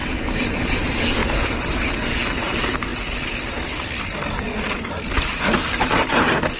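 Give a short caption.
Mountain bike riding down a rocky dirt singletrack: wind rushing over the camera's microphone, tyres crunching over dirt and stones, and the bike rattling over bumps.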